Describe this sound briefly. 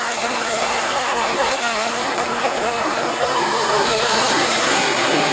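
Ocean surf breaking and washing up a sandy beach, swelling and fading in slow surges.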